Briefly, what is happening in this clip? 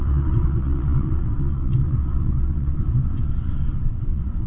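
A car driving on a highway, a steady low rumble of engine and tyres on the road.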